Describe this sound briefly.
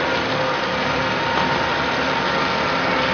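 Compact track loader's diesel engine running steadily at a constant speed, with a steady whine over it.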